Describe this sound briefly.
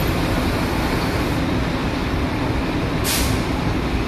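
Steady rumble of vehicle engines and machinery, broken by short bursts of hiss like air-brake releases.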